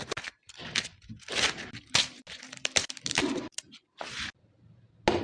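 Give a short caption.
A run of knocks and clatters from kitchen handling.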